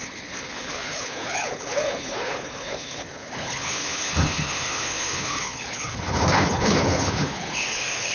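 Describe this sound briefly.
Cordless drill driving screws.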